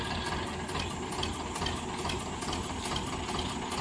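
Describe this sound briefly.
Heavy-machine diesel engine idling steadily, with a faint, even, fast ticking over it.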